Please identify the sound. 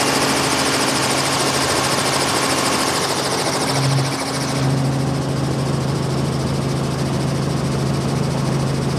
Sound effects > Other mechanisms, engines, machines
Helicopter fly
Recorded inside ( back seat ) of a Robinson helicopter with the doors off. Recording taken from both sides.
chopper, flying, heli, helicopter